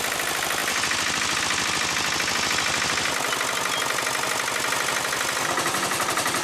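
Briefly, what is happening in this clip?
Royal Enfield single-cylinder motorcycle engine running steadily in a rapid, even beat, powering a motorcycle converted into a tractor that is pulling a plough.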